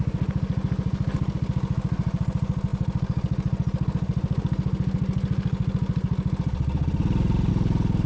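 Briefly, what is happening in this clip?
Small single-cylinder four-stroke engine of a 2001 Honda Biz 100 running steadily under way while riding.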